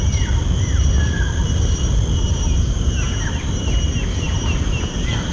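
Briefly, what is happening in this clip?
Garden ambience.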